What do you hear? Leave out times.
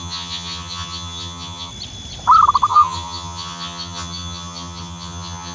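Zebra dove (perkutut) cooing.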